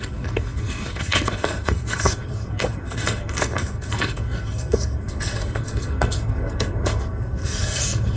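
Stiff cardboard album packaging and paper being handled: sleeves and card pieces tapping, sliding and rubbing, with scattered clicks, the sharpest about a second in, and a short papery slide near the end.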